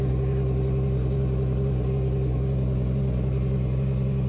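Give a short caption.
Heavy diesel truck engine running at a steady speed, its pitch holding level throughout.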